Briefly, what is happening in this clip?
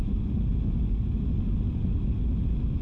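Airbus A319 jet engines at takeoff thrust, heard inside the cabin, with a steady deep rumble from the wheels rolling along the runway through the takeoff roll and into lift-off. A faint high steady whine from the engines sits over the rumble.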